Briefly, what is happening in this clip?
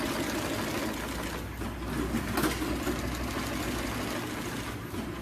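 Automatic flat cable cut-strip-crimp machine running, its cutting and crimping mechanism clattering with repeated sharp clacks over a steady hum.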